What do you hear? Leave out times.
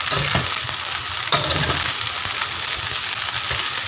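Rice vermicelli noodles sizzling in a hot wok as they are tossed and stirred with a spatula and ladle in the last stage of stir-frying, with sharp clinks of the utensils against the pan.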